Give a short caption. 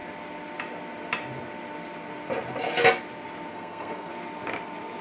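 Perforated skimmer spoon scraping and clinking against a pan of frying onions that are nearly browned.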